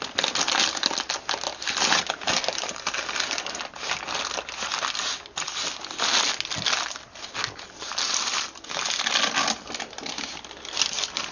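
Baking paper crinkling and rustling in uneven bursts as hands roll and press a bacon-wrapped meat roll tight inside it.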